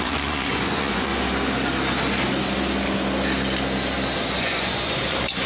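Vegetables sizzling in a wok on a portable gas stove, over a steady low engine-like hum. There is one sharp clack about five seconds in.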